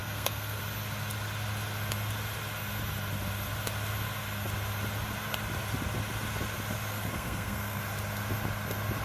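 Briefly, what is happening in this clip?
CAT D6R XL bulldozer's diesel engine running steadily as the dozer pushes earth with its blade, with a few sharp clanks.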